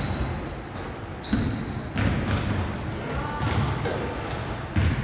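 A basketball bouncing on a hardwood gym floor, a few separate thumps, with sneakers squeaking in short high chirps as players move on the court.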